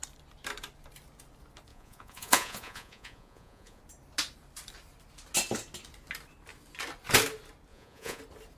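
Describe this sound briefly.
Metal clanks and clicks from an old desktop PC's steel case and power supply being worked loose.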